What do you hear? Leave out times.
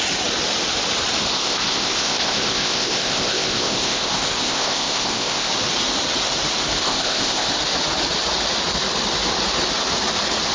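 Small waterfall, thin streams of water falling and splashing over moss-covered rock: a steady rushing hiss, heard close to the falling water.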